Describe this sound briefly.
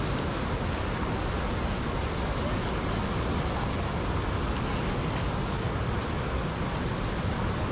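Fast-flowing muddy floodwater rushing and churning, a steady loud noise with no breaks.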